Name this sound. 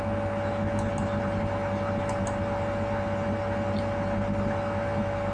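computer mouse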